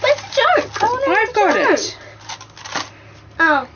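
A woman's voice, in speech the recogniser did not write down, through the first two seconds and briefly again near the end, with a few light clicks in the pause between.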